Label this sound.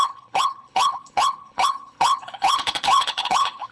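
waterhen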